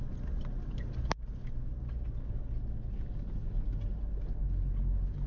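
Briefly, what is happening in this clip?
A vehicle driving: a steady low rumble of engine and tyres.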